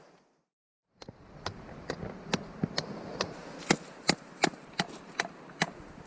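A blade chopping into wood as a piece is carved by hand: sharp strikes at about two to three a second, starting about a second in after a moment of silence and stopping near the end.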